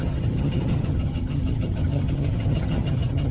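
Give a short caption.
SANY 305 crawler excavator's diesel engine running steadily under work, heard from the operator's cab, with a few short sharp clanks.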